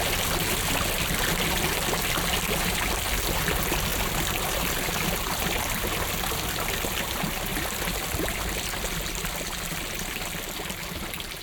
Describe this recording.
Standing on the market place at a historical fountain. The sound of the dripping and spraying water-, soundmap d - topographic field recordings and social ambiences